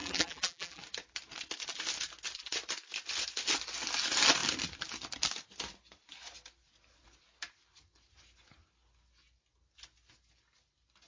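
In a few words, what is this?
plastic wrapper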